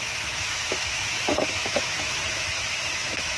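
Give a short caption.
Marinated chicken pieces sizzling on a hot non-stick grill pan over a wood fire: a steady hiss, with a few sharp clicks and pops scattered through it.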